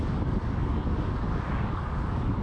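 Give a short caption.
A car driving on a main road: a steady low rumble of engine, tyre and wind noise.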